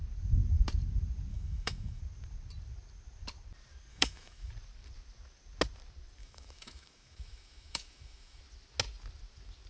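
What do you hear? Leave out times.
Garden hoe chopping into dry, clumpy soil.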